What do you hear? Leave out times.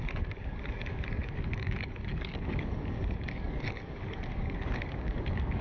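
Alpine coaster sled running fast down its steel rails: a steady rumble of the wheels and wind buffeting the microphone, with frequent short clicks and rattles.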